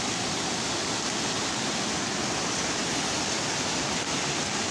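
Steady rushing of a river in flood, its muddy water churning and surging against concrete steps.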